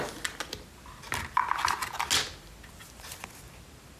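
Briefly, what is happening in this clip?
Hands handling a small cardboard board-game box and its contents: scattered taps, clicks and short rustles at irregular intervals as the box is moved and opened and its cards and tokens are handled.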